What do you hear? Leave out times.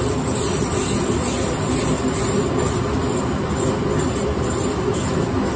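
Grain mill running steadily, crushing malted barley as it feeds down from the hopper: a loud, even mechanical noise that never lets up.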